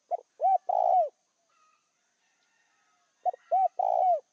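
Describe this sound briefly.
Spotted dove cooing.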